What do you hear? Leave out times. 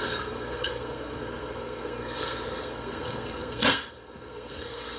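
Wooden wire soap cutter slicing a bar off a soap loaf: a few light knocks as the loaf is pushed into place.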